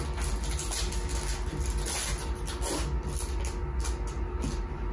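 Rustling and crinkling of a foil trading-card pack wrapper and cards being handled, a few short rustles.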